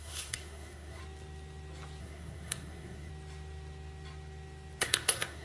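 Sun conure biting and nibbling a piece of fruit held in its foot: a few sharp beak clicks, then a quick cluster of louder snaps about four and a half seconds in, over a steady low hum.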